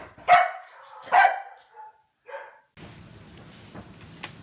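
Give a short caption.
A large corded-coat dog barking.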